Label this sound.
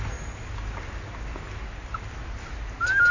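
animal call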